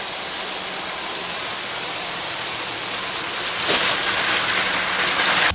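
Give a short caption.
Water sloshing and hissing as a 4x4 off-roader wades through a flooded rut, with its engine faint beneath.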